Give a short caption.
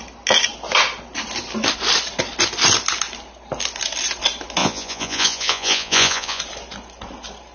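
Close-miked ASMR tapping and scratching: fingernails and a small metal blade clicking and scraping on hard surfaces right at the microphone, in an irregular run of short taps and scrapes.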